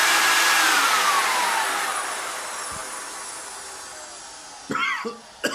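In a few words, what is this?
vacuum cleaner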